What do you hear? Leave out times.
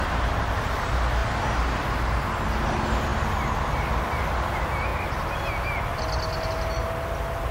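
Distant electric locomotive approaching along the line.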